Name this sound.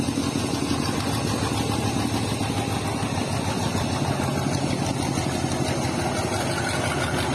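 truck engine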